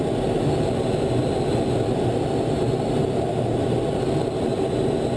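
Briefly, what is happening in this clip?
Steady roar of twin jet engines and rushing air inside an F/A-18 Hornet's cockpit in flight, on final approach to an aircraft carrier.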